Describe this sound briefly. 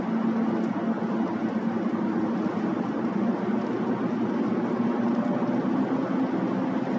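Steady road and engine noise of a car cruising at highway speed, heard from inside the cabin: an even, low hum of tyres and drivetrain that holds level throughout.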